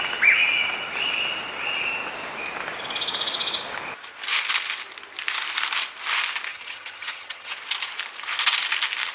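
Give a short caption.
Night rainforest chorus: a dense run of high, rapidly repeated chirps from calling animals, over the rustle of leaf litter.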